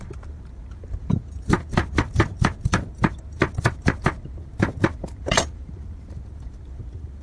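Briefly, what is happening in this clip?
Chef's knife chopping through a firm peeled vegetable onto a wooden cutting board.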